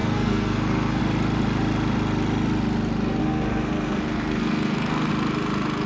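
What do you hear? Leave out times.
Harbor Freight Predator 3500 inverter generator's single-cylinder engine starting.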